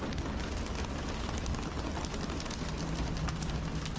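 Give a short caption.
Steady rush of wind and water splashing along a fishing boat's hull, with the boat's engine giving a low, even hum underneath.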